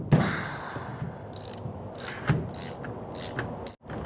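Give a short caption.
Socket wrench and hand tools working the bolts off a diesel's vacuum pump/power steering pump assembly: sharp metal clicks and knocks.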